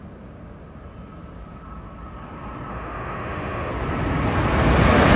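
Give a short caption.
Shinkansen bullet train approaching and running through the station at high speed without stopping.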